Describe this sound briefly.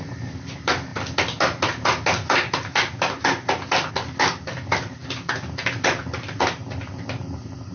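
Kitchen utensils knocking and clattering: a few separate knocks.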